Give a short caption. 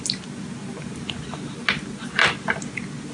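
A baby's wet mouth sounds while eating applesauce: a handful of short, irregular lip smacks and clicks as he mouths his hand and spoon.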